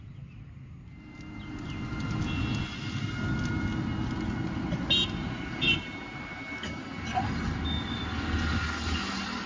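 Road traffic rumble that turns into the louder running noise of a moving vehicle heard from inside, about one and a half seconds in. Two short horn toots come through about halfway.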